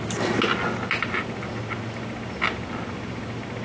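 A few faint, short clicks and ticks of handling as gloved hands turn a small fan motor's stator and windings with the thermal overload's leads. There is one click about half a second in, two close together about a second in, and one more near three seconds, with near silence between them.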